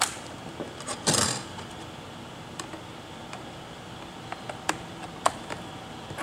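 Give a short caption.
Sharp clicks as a laptop RAM module is pressed down into its memory slot.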